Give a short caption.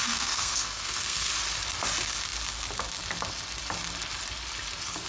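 Spice masala with chopped tomatoes sizzling loudly in hot oil in a frying pan as it is stirred, with scrapes of the spoon against the pan.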